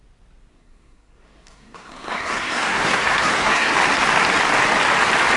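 About two seconds of near hush, then an audience breaks into applause, quickly building to a full, steady clapping.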